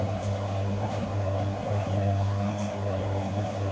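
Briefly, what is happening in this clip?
Electric bowl dough mixer running, its motor giving a steady low hum as the hook kneads a large batch of dough.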